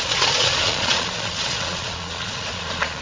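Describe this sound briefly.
Caterpillar excavator's diesel engine running under load as it tears into a wood-frame house, with stretches of crunching, splintering wood and falling debris.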